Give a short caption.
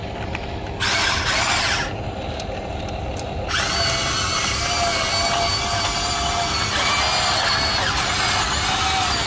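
Huina remote-control excavator's small electric motors whining and its gears buzzing as the boom, arm and bucket move. It comes first in a short burst.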